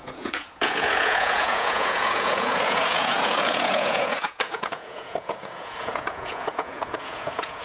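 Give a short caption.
Skateboard wheels rolling on concrete, with sharp clacks from tricks: tail pops, the board and trucks hitting and grinding on concrete ledges, and landings. It comes in several short clips cut together.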